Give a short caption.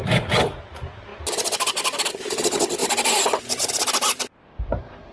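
Makita cordless drill boring into a fibreglass-sheathed timber engine bearer, the bit grinding and rasping through in a string of short bursts.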